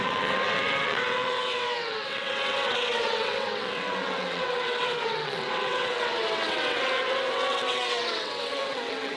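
A pack of Supersport racing motorcycles passing at speed one after another, their engines howling at high revs. Each engine's pitch drops as it goes by, and the passes overlap.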